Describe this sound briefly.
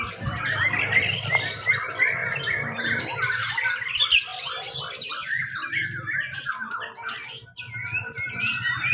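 Several white-rumped shamas (murai batu) singing at once, a dense overlapping chorus of varied whistles and rapid phrases.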